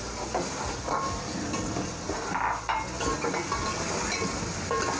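A metal ladle stirs milk into simmering chicken curry masala in an aluminium pot, clinking and scraping against the pot several times over a steady sizzle.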